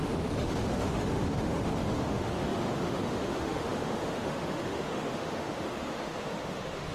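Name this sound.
ambient noise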